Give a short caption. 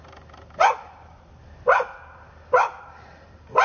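A dog barking aggressively.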